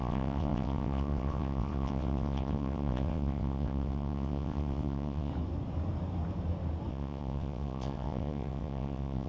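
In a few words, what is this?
race car engines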